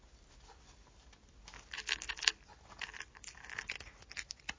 Sound effects > Animals
Cat eating dry-food (croquettes)
Subject : A elderly female Cat called "minette" eating dry catfood. Date YMD : 2025 04 22 Location : Gergueil France Hardware : Tascam FR-AV2 Rode NT5 handheld. Weather : Processing : Trimmed and Normalized in Audacity. a HPF might have been applied.
Cat, croquettes, dryfood, eating, elderly, female, food, FR-AV2, NT5, Rode, Tasam